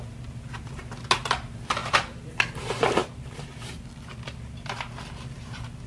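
Light clicks and crinkling rustles of packaging and objects being handled, loudest from about one and a half to three and a half seconds in, over a steady low hum.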